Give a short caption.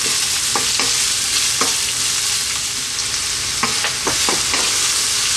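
Sliced onion and carrots sizzling steadily in hot sunflower oil in a wok while being stirred with a wooden spatula, which gives irregular clicks and taps against the pan.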